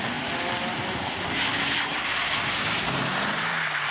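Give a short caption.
BMW E46 Compact rally car driven hard: the engine revs rise and fall over and over as it accelerates, shifts and brakes for corners, over a steady hiss of tyres throwing spray on wet tarmac.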